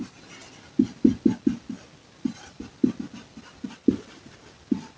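Marker pen writing on a white board: a faint run of short strokes, several a second, starting about a second in and coming irregularly as each letter is drawn.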